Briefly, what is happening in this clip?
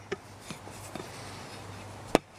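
A plastic mallet knocks an axe head down onto its wooden handle, test-fitting it on the freshly sanded eye end. There are sharp knocks in bursts.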